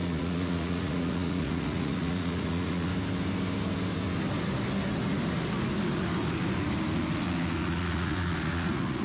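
A pack of motocross bikes on the starting line with engines held at steady high revs, then all accelerating hard off the gate about four seconds in, a dense mass of engine noise.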